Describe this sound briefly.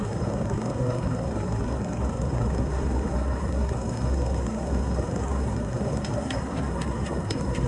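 Steady low vehicle rumble.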